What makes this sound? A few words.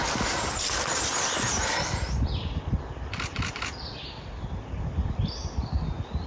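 footsteps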